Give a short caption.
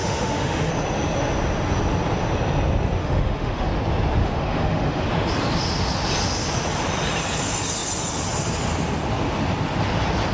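Freight train of autorack cars rolling past close by: a steady rumble of steel wheels on the rails, with high wheel squeal coming and going several times.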